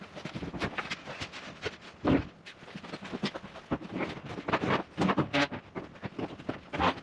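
Handling noise of a heavy ¾-inch plywood sheet being carried up a stepladder onto a metal rolling scaffold and lifted against the wall: irregular knocks, bumps and scrapes of the panel, ladder and scaffold, with footsteps on the rungs and the scaffold deck. The loudest thump comes about two seconds in.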